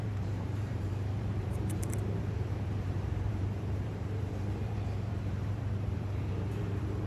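Commercial front-loading washing machine running a wash cycle: a steady low hum from the machine as the drum tumbles wet, soapy clothes.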